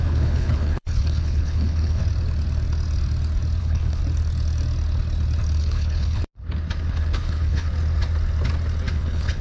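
Tractor engine running steadily while towing a wagon, heard from on board, with a strong low hum. In the last few seconds a run of light ticks comes about three times a second.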